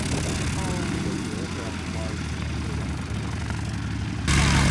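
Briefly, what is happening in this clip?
Single-engine propeller tow plane's engine running steadily as the plane taxis, with a thick propeller drone.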